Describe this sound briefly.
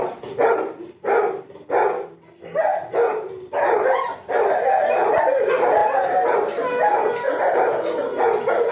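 Several pet dogs barking and howling, set off by a conch shell being blown.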